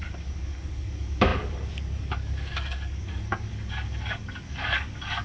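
Long-handled tool scraping and rustling old run litter into a wheelbarrow: one sharp knock about a second in, then a run of short scrapes and rustles, over a steady low rumble.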